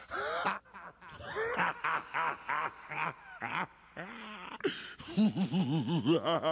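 A man laughing loudly, ending in a run of quick, rapid 'ha-ha-ha' pulses.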